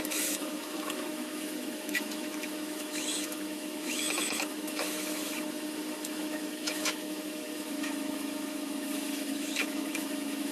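Cordless drill driving small screws into the wooden side of a box to fit a latch, in several short bursts, its motor whining up in pitch each time the trigger is pulled.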